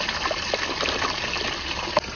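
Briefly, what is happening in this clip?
Spring water running into a stone trough.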